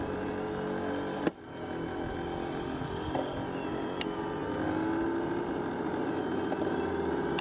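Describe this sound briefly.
BP-Pro pitching machine's electric throwing-wheel motor running steadily.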